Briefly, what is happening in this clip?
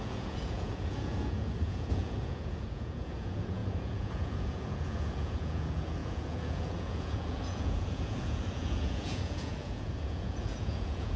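Long freight train of autorack cars rolling past on the rails.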